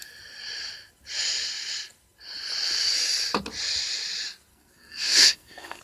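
Heavy breathing close to the microphone from the person filming, about five loud breaths in a row with short pauses between them, and a single short knock about halfway through.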